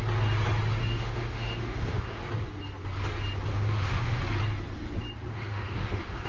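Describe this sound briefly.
Dump truck's diesel engine running under load as the tipper bed unloads soil.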